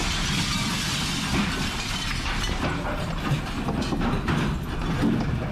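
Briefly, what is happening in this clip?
Tornado wind heard from inside the house.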